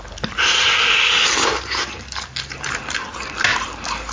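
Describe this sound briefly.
Close-miked chewing and wet mouth smacks of sticky, glazed chicken skewer meat, with many small clicks.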